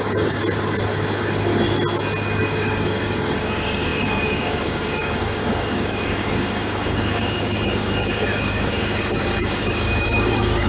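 Diesel engines of an asphalt paver and a road roller running steadily close by: a constant heavy machine drone, with a faint high whine that comes and goes.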